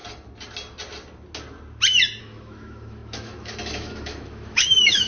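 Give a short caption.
Alexandrine parakeet screeching.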